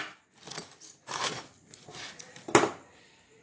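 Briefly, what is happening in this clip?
Freshly welded square steel tubing clanking and clinking against the work surface as it is handled and set down, a series of uneven metal knocks with short ringing.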